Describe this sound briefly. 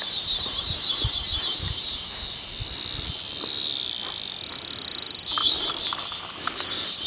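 Steady chorus of crickets and other night insects, shrilling in several high bands, with scattered small clicks and knocks over it.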